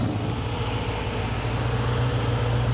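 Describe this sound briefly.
American muscle cars' V8 engines burbling at low speed as they roll past one after another.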